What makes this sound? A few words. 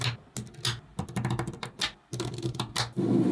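magnetic balls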